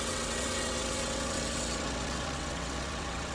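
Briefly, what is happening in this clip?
Norwood LumberPro HD36 sawmill's engine idling steadily.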